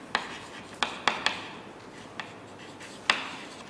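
Chalk writing on a blackboard: a series of sharp, irregular taps as the chalk strikes the board, over a faint scratch.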